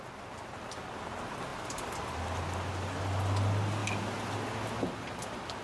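Steady rain hiss, with a low hum that swells and fades in the middle and a single sharp click about five seconds in.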